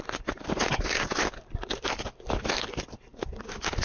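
Bubble wrap and plastic packaging crinkling and tearing as a parcel is pulled open by hand, in irregular crackly bursts.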